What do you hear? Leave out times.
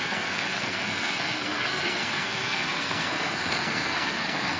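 Steady rushing and bubbling of water from a thermal pool's hydromassage jets, running evenly throughout.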